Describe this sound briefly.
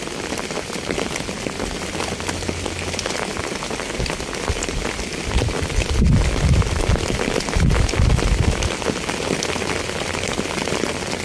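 Steady rain falling, with many separate drops clicking on a surface.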